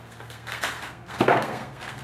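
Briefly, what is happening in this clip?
Plastic parcel packaging crinkling and rustling in irregular bursts as a plastic mailer bag is cut and pulled open and a clear plastic bag is handled.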